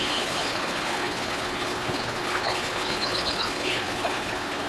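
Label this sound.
bird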